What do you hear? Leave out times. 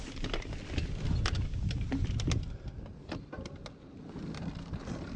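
Mountain bike rolling down a dirt and gravel trail.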